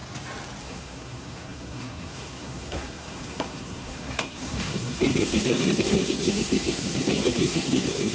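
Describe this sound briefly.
Stir-frying in a carbon-steel wok: a metal ladle knocks and scrapes against the wok while Sichuan peppercorns sizzle in hot oil.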